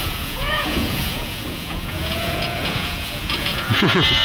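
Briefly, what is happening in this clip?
Young cattle bawling.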